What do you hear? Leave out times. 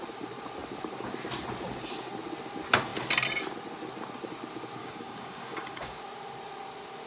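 Water boiling hard inside a steel tube heated by a welding arc: a steady bubbling hiss. Later, a few sharp metallic clicks and knocks stand out.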